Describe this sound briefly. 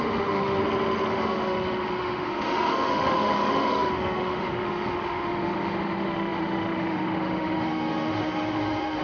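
Sur-Ron X electric dirt bike's motor and drivetrain whining under way, over tyre and road noise.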